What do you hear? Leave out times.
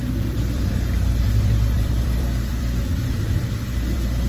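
Steady low background hum with no distinct events, quiet room tone.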